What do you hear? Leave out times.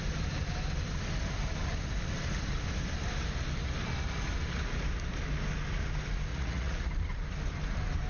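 1957 Chrysler Windsor's V8 engine running at a steady cruise, heard from inside the cabin as a constant low drone mixed with road and wind rush.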